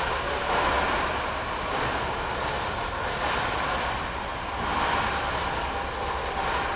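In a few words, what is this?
stretch film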